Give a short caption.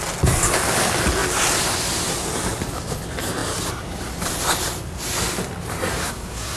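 Packing material being handled in a cardboard box: light rustling and scraping as foam padding tubes are pulled out.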